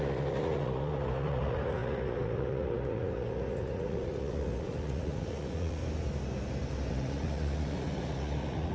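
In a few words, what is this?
siren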